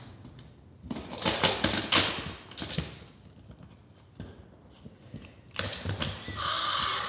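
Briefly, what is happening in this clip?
Hard plastic dinosaur toy figures knocking and clattering together as they are pushed into a mock fight.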